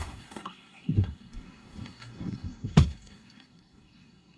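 A few sharp knocks and thumps in a small fishing boat as a just-caught bream is put away. The loudest knock comes about three seconds in, with lighter handling noises between them.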